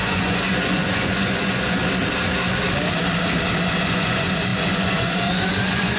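Electric drum drain auger (power drain snake) running steadily, its motor spinning the cable into a kitchen sink drain line clogged with grease. The motor hum shifts slightly higher in pitch near the end.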